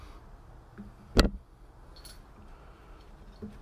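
One sharp click of hard computer parts being handled, about one and a half seconds in, followed by a couple of faint ticks over a low steady hum.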